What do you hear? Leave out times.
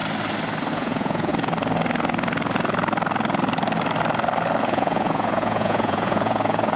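Bell 412 air-ambulance helicopter lifting off into a low hover and climbing away.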